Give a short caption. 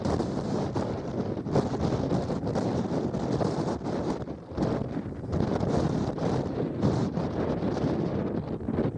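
Strong wind buffeting the camera microphone.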